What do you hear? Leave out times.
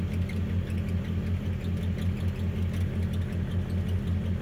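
Car engine idling steadily after a cold start, with an even, low, pulsing beat heard from inside the cab.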